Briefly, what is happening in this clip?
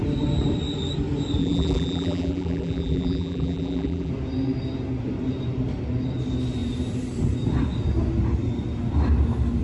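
Container freight train's wagons rolling past close by with a steady rumble.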